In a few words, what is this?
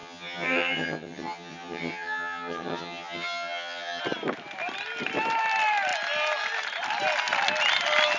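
voices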